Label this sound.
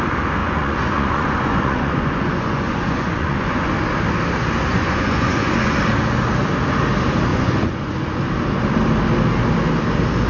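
jet engine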